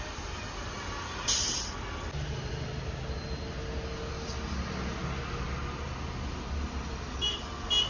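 Bus engine idling with a steady low rumble, a short burst of compressed-air hiss about a second in and two brief high beeps near the end.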